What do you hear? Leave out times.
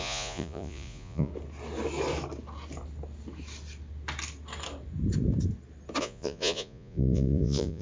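A laptop's cardboard packaging being handled and opened: scattered scrapes, rubs, taps and tearing of cardboard and seal stickers.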